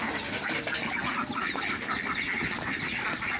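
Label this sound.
duck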